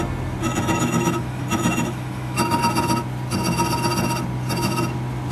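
Rhythmic hand-filing strokes on the knife, about one a second, scraping with a ringing edge over a steady low hum.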